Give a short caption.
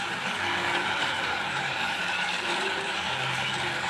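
Goldenstar deep-well ejector pump running steadily while water gushes from its discharge pipe and splashes onto the ground.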